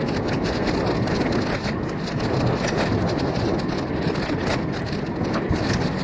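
Action-camera audio of an e-mountain bike riding a dirt forest singletrack: steady rumble of tyres on dirt and wind on the microphone, with frequent small clicks and rattles from the bike and camera mount. Grass and plant stems brush against the bike near the end.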